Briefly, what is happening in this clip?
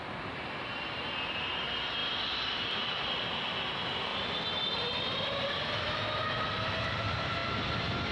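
Boeing 787 twin turbofan engines spooling up to takeoff thrust.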